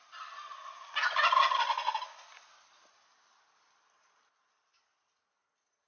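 A wild turkey gobbler gobbling once: a loud, rapid rattling call that swells over the first second, is loudest around one and a half seconds in, and drops slightly in pitch as it fades out by about three seconds.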